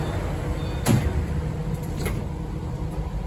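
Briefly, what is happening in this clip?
Steady rumble and hum of a subway train heard from inside the car.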